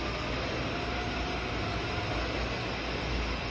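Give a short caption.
Metal lathe running while it turns a steel stud bar under flowing coolant: a steady mechanical hum with a hiss.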